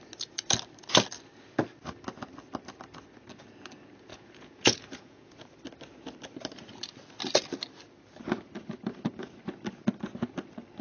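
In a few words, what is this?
toy train motor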